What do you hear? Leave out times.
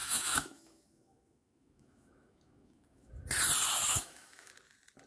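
Butane lighter gas hissing as a refill canister's nozzle is pressed into the fill valve of a gas soldering iron.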